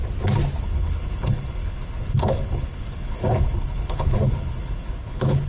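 Soft clicks coming evenly, about once a second, over quiet room tone.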